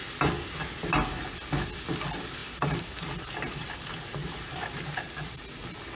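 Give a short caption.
Tomato and onion masala sizzling in a stainless steel pan as it is stirred, with frequent sharp clicks of the spoon striking the pan.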